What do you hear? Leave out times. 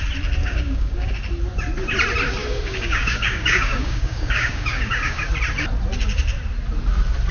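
Birds chattering and calling continually.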